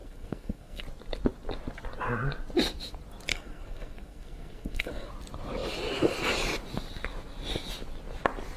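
Close-up eating sounds: a mouthful of chocolate cake being chewed, with wet mouth sounds and many small scattered clicks.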